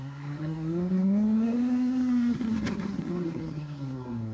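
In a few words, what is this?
car engine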